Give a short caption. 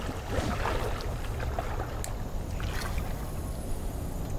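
Creek water sloshing and gurgling close by, in irregular splashes.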